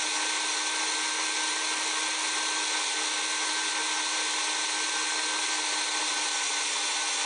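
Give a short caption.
Power drill boring out a damaged steel cylinder head bolt head with an oiled twist bit.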